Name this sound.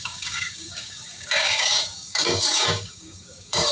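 spatula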